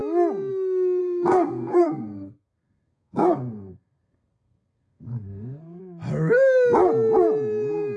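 Basset hound howling: a long howl, a short yelp about three and a half seconds in, then a second long howl that slides slowly down in pitch.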